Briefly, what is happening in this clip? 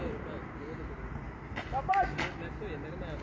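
Open-air ambience at an amateur cricket match, with faint distant voices.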